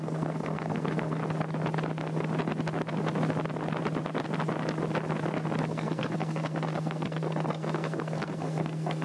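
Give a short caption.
Motorboat engine running at a steady, unchanging drone while the boat is under way, with wind buffeting the microphone over it.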